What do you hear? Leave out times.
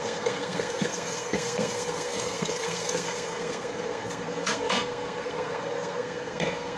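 Garlic, onion and tomatoes sautéing in oil in a stainless steel pan: a steady sizzle, with a wooden spatula stirring and scraping and often tapping against the pan.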